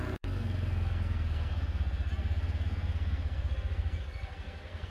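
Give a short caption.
Off-road quad (ATV) engine running steadily as it rides a dirt road.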